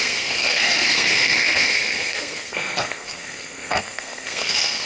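A shovel digging into soft earth, scraping and tossing soil aside. There are two sharp clicks about three and four seconds in.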